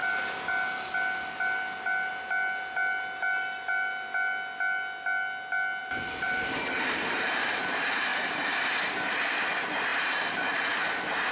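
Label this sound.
level crossing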